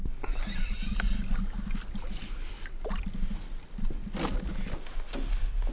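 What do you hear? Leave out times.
Lake water slapping and gurgling against a canoe hull, with steady wind rumble on the microphone and a few small knocks.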